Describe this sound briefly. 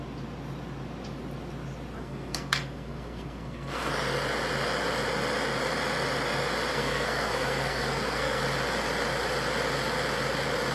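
A few sharp clicks from a hand lighter at the head of a propane torch.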